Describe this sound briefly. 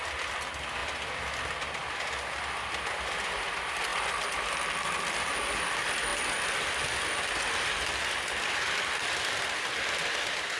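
H0-scale model train running along the layout's track: a steady rattling run of wheels on rail.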